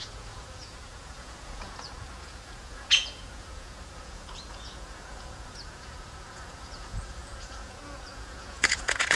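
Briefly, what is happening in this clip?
Outdoor summer ambience dominated by insects.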